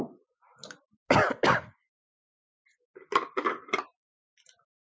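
A man coughing twice, a little over a second in, then clearing his throat with a few short rasps a couple of seconds later.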